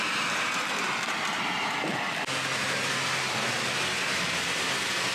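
A burning smoke grenade giving off a steady, loud rushing hiss, with a brief break about two seconds in.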